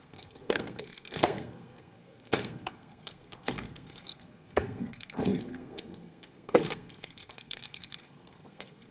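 Clay poker chips clicking together in irregular little runs, about one every second, as a player fiddles with his chip stack on the felt while thinking over a bet.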